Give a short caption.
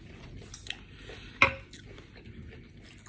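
Chopsticks clicking and scraping against a bowl while picking up food: several short, sharp clicks.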